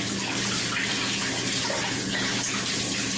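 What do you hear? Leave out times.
A few light knocks and a short squeak.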